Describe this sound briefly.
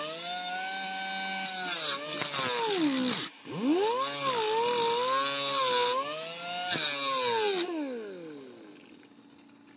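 Small grinder with a cut-off disc cutting into the sheet-steel floor pan of a minivan.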